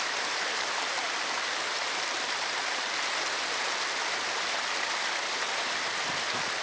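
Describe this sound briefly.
Steady rushing hiss of heavy rain and water running over the rocks of a stream bed.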